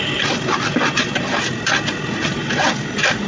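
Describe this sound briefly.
A metal spatula stirring chicken curry in a large steel pot: a continuous scraping, with sharp knocks as it strikes the sides of the pot.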